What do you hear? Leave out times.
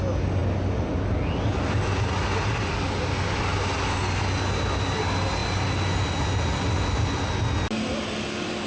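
A handheld electric tool running as it chamfers the edge of a glulam timber beam, its whine shifting slightly in pitch under load.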